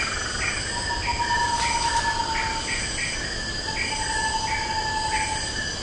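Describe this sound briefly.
Insects chirring steadily at a high pitch.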